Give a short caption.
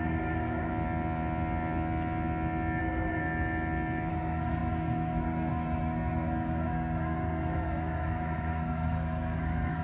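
Airbus jet airliner cabin noise in the climb after takeoff: a steady roar of airflow and engines with many steady droning engine tones.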